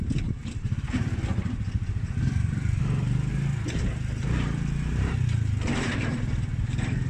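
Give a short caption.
A small motor vehicle's engine running steadily at a low pitch as it travels along a bumpy dirt road, with scattered rattles and knocks from the rough surface.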